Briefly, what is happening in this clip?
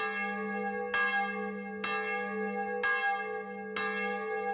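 A single swinging bronze church bell, cast in 1658 and sounding G♯3, rung in its wooden frame.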